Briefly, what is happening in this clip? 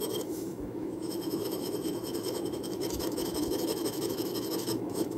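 Glass dip pen nib scratching faintly across sketchbook paper in short, irregular hatching strokes.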